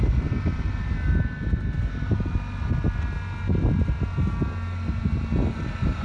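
2011 Ford Ranger engine idling just after a cold start in extreme cold, a steady low running note with a high, steady whine laid over it. The whining comes from the cold-stiffened truck.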